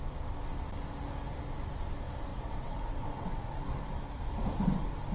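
Cabin running noise of a JR East E231-800 series commuter train cruising at about 93 km/h: a steady rumble of wheels on rail, with a faint steady tone above it.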